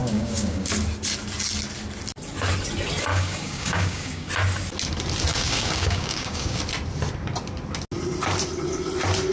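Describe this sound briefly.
Cleaver chopping on a wooden cutting board: a series of sharp, irregular knocks as the blade slices through onion and tomato and strikes the board.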